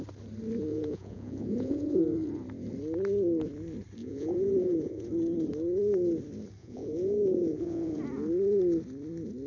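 Domestic pigeon cooing over and over, one rising-and-falling coo about every second.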